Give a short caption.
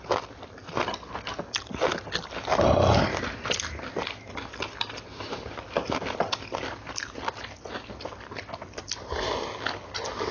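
Chewing and biting of crunchy food, a close, steady run of small crisp crunches and clicks.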